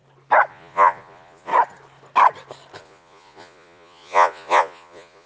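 A dog barking: six short barks, a run of four and then a quick pair near the end.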